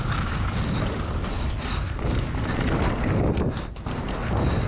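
Enduro mountain bike descending a rocky dirt trail at speed, heard from a camera on the rider: tyres crunching over loose gravel and the bike rattling over bumps, over a steady rumble of wind on the microphone. The noise dips briefly just before four seconds in.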